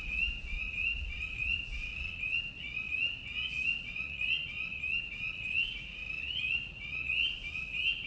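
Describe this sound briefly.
A chorus of frogs calling.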